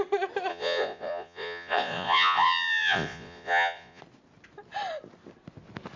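People laughing: a quick run of repeated laughs, then a high-pitched, wavering squeal of laughter about two and a half seconds in, fading to a few faint clicks and rustles.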